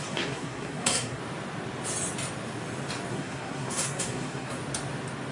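A few light clinks and knocks of kitchen utensils and dishes being handled, a wooden spatula in a non-stick pan and a plastic plate, over a steady low background hum. The sharpest clink comes about half a second in.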